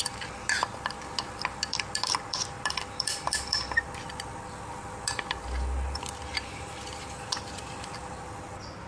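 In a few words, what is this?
glass jar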